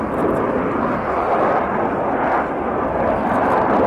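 Avro Vulcan B2 delta-wing bomber in flight, its four Olympus turbojet engines giving a loud, steady jet roar that swells slightly near the end as it pulls up into a steep climb.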